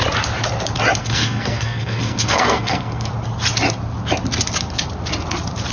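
A dog chasing a laser-pointer dot, its paws scuffling and clicking on the ground in many short irregular scrapes, with one brief, louder dog vocal sound about two and a half seconds in.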